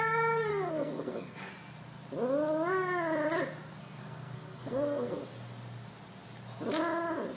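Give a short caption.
Cat meowing over and over, about seven drawn-out cries that each rise and fall in pitch.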